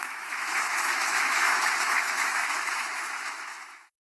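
Audience applauding, a few sharp single claps standing out at first, then the applause swelling and cutting off abruptly near the end.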